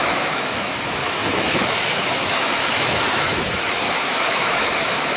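Heavy rain pouring down in a strong windstorm, wind thrashing palm trees and buffeting the microphone in a steady, loud rush of noise that cuts off suddenly near the end.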